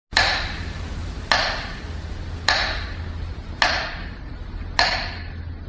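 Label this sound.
metronome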